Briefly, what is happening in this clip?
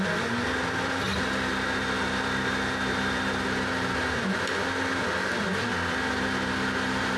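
Stepper motors of a gantry laser engraver whining as they drive the laser head back and forth across the work: a low steady tone that sweeps down and back up each time the head slows and reverses. Under it runs the steady hum of the diode laser module's cooling fan, with a few faint clicks.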